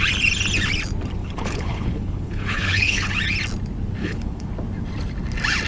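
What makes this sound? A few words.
fishing reel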